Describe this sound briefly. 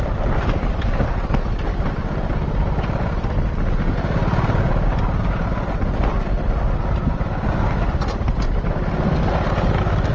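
Small motorbike engine running steadily while riding over a bumpy grass track, with wind buffeting the microphone.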